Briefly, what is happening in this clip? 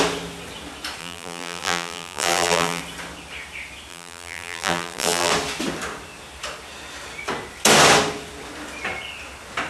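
Corded electric staple gun firing staples through chicken wire into a wooden frame.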